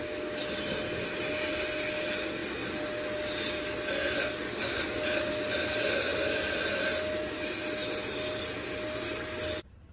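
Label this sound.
shop vacuum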